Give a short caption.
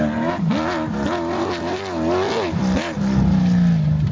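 Off-road race car driven hard around a rough dirt track, its engine revving with the pitch rising and falling rapidly and constantly.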